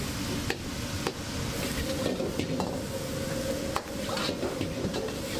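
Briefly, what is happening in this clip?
Egg fried rice sizzling in a hot wok, with the repeated clack and scrape of a metal ladle stirring and tossing it.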